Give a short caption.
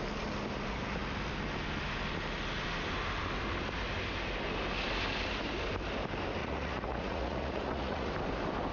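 Wind rushing over the microphone of a moving motorbike, with the engine running steadily underneath.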